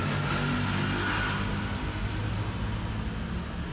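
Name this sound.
engine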